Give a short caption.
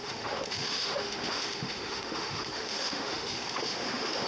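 Wind buffeting the microphone over water splashing and sloshing against a small boat's hull, swelling and easing in gusts.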